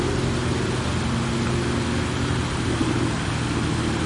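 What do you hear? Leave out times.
A motor vehicle engine running over a steady low rumble.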